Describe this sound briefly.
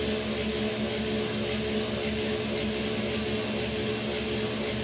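Dump truck's diesel engine idling steadily.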